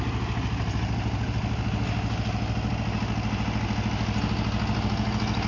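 Sonalika tractor's diesel engine running steadily under load while it drives a 5-foot Fieldking rotavator tilling through tall grass, with a fast, even engine pulse.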